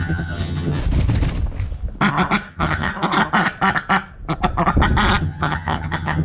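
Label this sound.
duck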